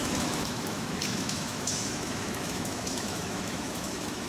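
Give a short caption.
Steady rain hissing on wet pavement and track.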